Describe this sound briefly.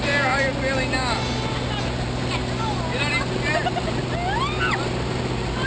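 Steady drone of a small jump plane's engine heard from inside the cabin, with voices calling out over it in rising and falling pitch.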